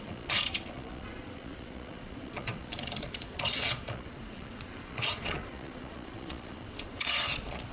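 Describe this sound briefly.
Hand ratchet wrench clicking in short bursts of strokes, about half a dozen of them spread out with pauses between.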